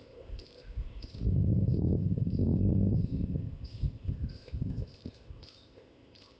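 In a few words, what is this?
cricket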